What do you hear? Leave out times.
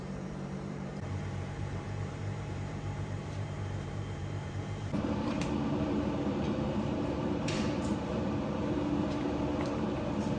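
Steady hum of kitchen machinery such as fans or refrigeration.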